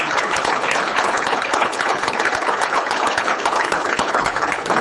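Audience applauding in a hall: many hands clapping steadily at the close of a speech.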